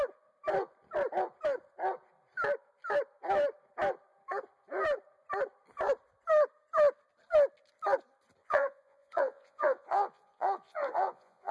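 Young Walker coonhound barking treed up a tree trunk: a steady, unbroken string of barks about two a second, each dropping in pitch.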